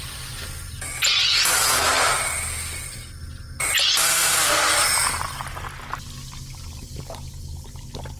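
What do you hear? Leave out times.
SodaStream home soda maker carbonating water.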